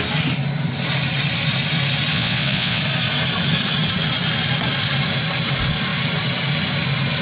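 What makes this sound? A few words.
cordless drill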